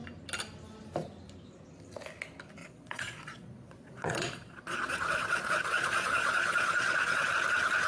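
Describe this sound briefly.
A metal spoon scraping and stirring thick tamarind paste in a steel mixer jar and rubbing it through a wire-mesh strainer, with soft clicks and scrapes throughout.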